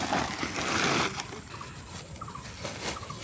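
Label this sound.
plastic sack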